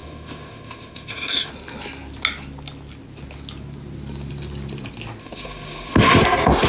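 Fork clinking and scraping lightly on a plate as mashed potatoes are scooped up, a few small clicks over a faint low hum. Near the end comes a short burst of loud knocks and rustling.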